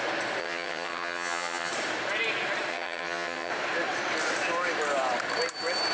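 Busy murmur of many voices in a large sports hall, broken by several sharp metallic clicks of sabre blades striking. A thin, steady high tone starts near the end.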